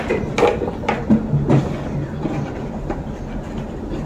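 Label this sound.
mirror housing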